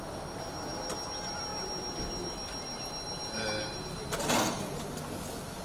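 Steady background noise with faint voices, broken about three-quarters of the way through by one short, loud rush of noise.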